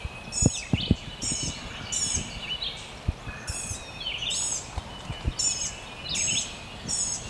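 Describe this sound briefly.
Wild turkeys gobbling.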